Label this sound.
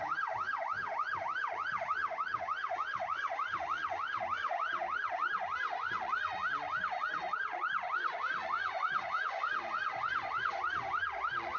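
police siren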